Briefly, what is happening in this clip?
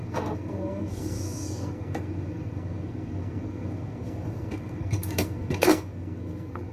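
Kitchen containers and utensils handled while seasoning chicken: a few clicks and knocks.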